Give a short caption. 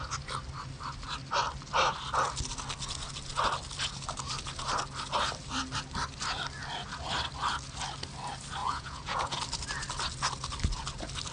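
Muscovy ducks eating, with many quick, sharp clicks and snaps of their bills at the food over a steady low background.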